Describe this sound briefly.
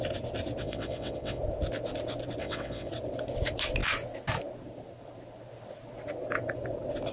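Scissors snipping and plastic piping bags being handled with slime.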